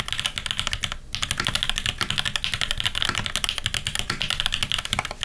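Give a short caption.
Continuous typing on a KMG TKL custom mechanical keyboard: a full-aluminium plate in sandwich mount with Gateron X switches lubed with Krytox 205g0, topped with CRP keycaps. The result is a dense, even stream of crisp keystroke clacks.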